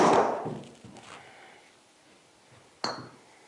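A golf driver with a light, 45-inch build strikes a ball in a full swing: one loud, sharp crack just after the start that rings briefly in the small room as the ball hits the simulator screen. Two small, clinking clicks follow near the end.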